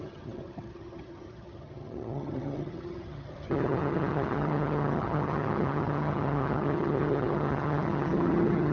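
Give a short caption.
Porsche 911 driving, heard from inside the cabin. It opens quieter with brief revs rising and falling in pitch.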